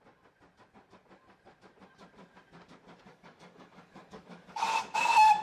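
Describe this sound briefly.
Ex-GWR 0-6-2T steam tank locomotive approaching with its train, the rhythmic beats of its exhaust growing steadily louder.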